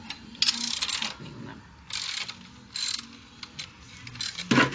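Hand ratchet with a 10 mm socket clicking in about five short bursts as bolts are loosened, the loudest burst near the end.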